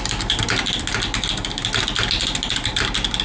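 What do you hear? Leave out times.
Fast touch-typing on a TGR Jane V2 CE custom mechanical keyboard with lubed HHHH H1 linear switches, GMK Alter keycaps and a carbon fibre plate: a dense, even run of keystrokes at around 106 words a minute.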